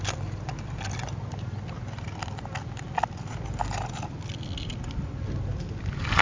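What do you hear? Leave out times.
Cooked snail shells clicking and knocking against one another and on a wooden board as they are handled and the meat is picked out with a stick: irregular light taps.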